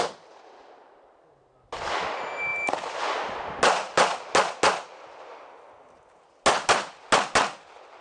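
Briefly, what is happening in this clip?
Pistol fired in rapid strings of two to five shots.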